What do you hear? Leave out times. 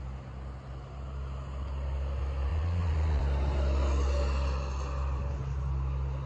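A motor vehicle's engine running close by.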